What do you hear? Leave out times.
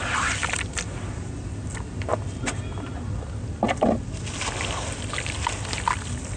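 Hands swishing wet sand and crumbling chunks of white sand cement in a tub of water.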